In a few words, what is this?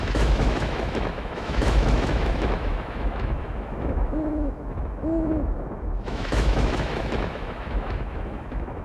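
thunder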